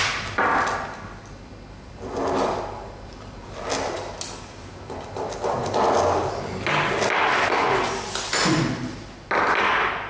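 Pen drawing on a paper chart on a tabletop: soft scratchy strokes about a second long, mixed with several sharp knocks that ring briefly, most of them in the second half.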